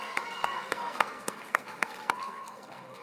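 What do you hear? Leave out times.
Audience applauding, with cheering voices over the clapping.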